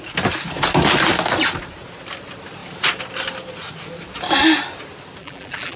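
Handling noises: a few clicks and knocks with a brief rustle. The loudest knock comes about half a second in, and fainter ones follow a couple of times later.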